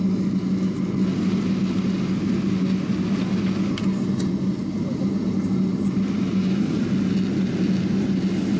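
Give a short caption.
Steady low drone of a vehicle heard from inside it, with a constant hum underneath.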